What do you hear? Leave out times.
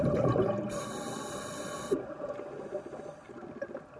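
Scuba breathing through a regulator underwater.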